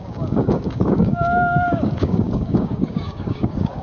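A group of people talking and calling to each other at a distance, with one long held call about one and a half seconds in.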